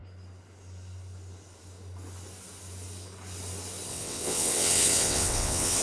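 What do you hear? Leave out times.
Kiya 95 series diesel track-inspection train approaching round a curve and passing close by, its engine drone under the rising rumble of wheels on rail, with wheel squeal on the curve.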